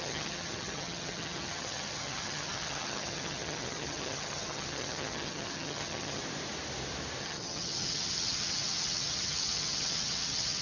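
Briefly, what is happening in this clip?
Steady roaring rush of rocket-launch noise blended with the hiss of a water sound-suppression spray, standing in for a Titan LR-87 engine firing on a test stand.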